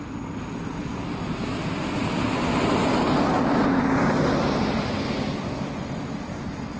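A vehicle passing by. Its noise swells to a peak about four seconds in, fades away, then cuts off suddenly near the end.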